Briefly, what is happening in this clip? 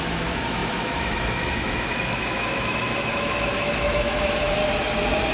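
A Seoul Line 4 subway train running through the station without stopping. Its traction motors give a whine of several tones that climb slowly in pitch together as it gains speed, over a low rumble of wheels on rail that grows louder as the cars pass.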